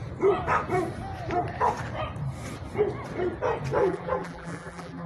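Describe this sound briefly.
Dogs barking and yipping.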